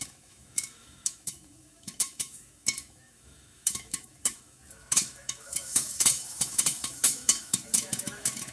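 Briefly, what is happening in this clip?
Popcorn kernels popping in an oiled frying pan under a glass lid.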